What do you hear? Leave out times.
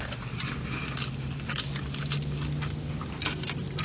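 A person chewing and biting into a fried chicken sandwich and waffle fries close to the microphone, with many short wet mouth clicks and smacks.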